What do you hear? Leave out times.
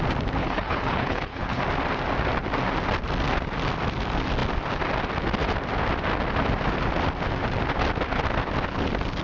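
Heavy wind buffeting on the microphone of a moving Triumph Street Triple motorcycle, with the engine's steady drone underneath.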